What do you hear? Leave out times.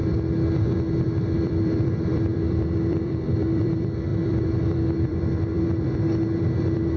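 Jet airliner's engines at takeoff thrust, heard from inside the cabin beside the engine.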